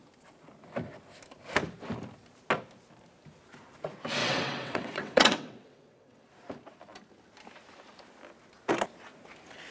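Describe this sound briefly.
Handling noise from a car door trim panel being lifted off the door: scattered plastic clicks, knocks and rustling.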